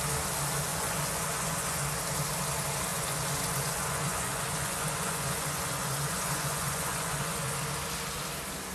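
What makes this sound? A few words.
frying food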